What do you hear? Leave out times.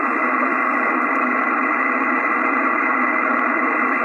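Steady static hiss from an Icom IC-756PROII HF transceiver's speaker, tuned to the 7 MHz band in lower sideband: band noise held within the narrow sideband filter, with no clear voice on the frequency.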